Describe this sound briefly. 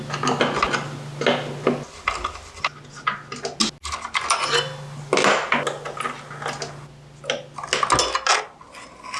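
Metal parts of an antique Stromberg-Carlson telephone's switchhook clicking, clinking and scraping against the wooden case as the hook lever and its contact-spring assembly are handled and worked loose.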